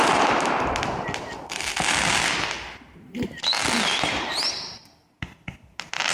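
Fireworks going off: loud hissing whooshes of shots firing upward, repeating about every two seconds, each fading over a second. A short rising whistle comes about four and a half seconds in, and sharp pops follow before a last whoosh near the end.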